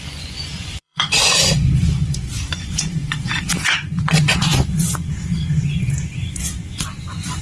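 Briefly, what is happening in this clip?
Stone roller crushing and grinding garlic cloves and ginger on a flat grinding stone (sil-batta).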